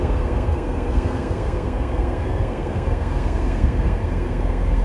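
Train running at a station platform: a steady low rumble with a faint hum, with no single event standing out.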